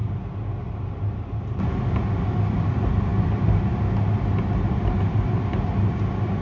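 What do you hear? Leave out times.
Steady low machine-like hum.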